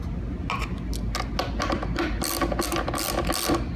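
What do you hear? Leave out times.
Hand ratchet clicking as it turns the silencer mounting bolt out of a dirt bike's exhaust.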